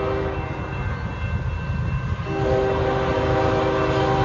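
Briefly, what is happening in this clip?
Nathan Airchime K5HL five-chime locomotive horn on GE freight locomotives, blowing a multi-note chord. A short blast and a long blast come first.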